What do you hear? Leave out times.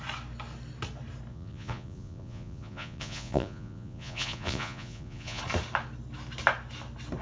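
Bernese mountain dog puppy chewing and pawing at a bone on a hardwood floor.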